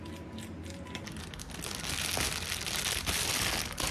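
Plastic crinkling and rustling that starts about one and a half seconds in, with a few sharp clicks near the end.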